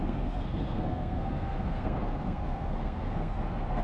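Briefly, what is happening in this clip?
Steady rushing noise of riding a bicycle beside a busy road: wind on the microphone mixed with the hum of passing car traffic.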